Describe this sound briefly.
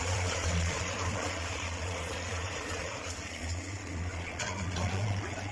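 A 250L vacuum emulsifying mixer's machinery running: a steady watery rushing over a low motor hum, swelling and easing several times.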